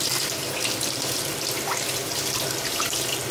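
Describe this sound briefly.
Kitchen tap running steadily into a stainless steel sink, the stream splashing over hands rinsing and cleaning a soft-shell crab, with a few faint small ticks of handling.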